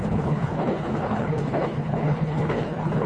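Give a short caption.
JR 701 series electric train running steadily, heard from inside the car: a continuous rumble of wheels on rail with the clickety-clack of wheels passing over rail joints.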